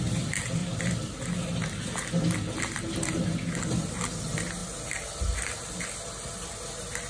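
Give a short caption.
A metal spoon tapping and scraping in a glass dish as flour and spices are stirred together.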